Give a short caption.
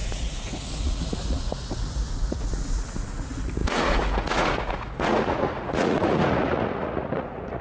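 Firework going off.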